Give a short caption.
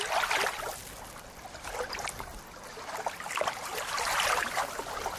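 Small waves of lake water lapping among reeds at the shore, in irregular soft splashes.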